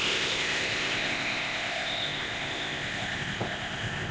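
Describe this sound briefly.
Electric bone saw running and cutting through meat and bone, a continuous rasping machine sound.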